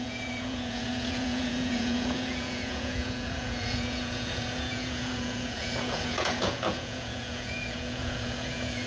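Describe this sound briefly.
A John Deere forestry harvester runs steadily, its diesel engine and hydraulics droning as the crane works the harvester head.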